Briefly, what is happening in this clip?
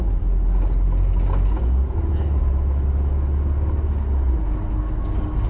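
ADL Enviro400 double-decker bus engine heard from inside the bus as it drives, with a heavy low rumble. The engine note rises and drops back several times as it accelerates and changes gear, with scattered rattles and clicks from the bodywork.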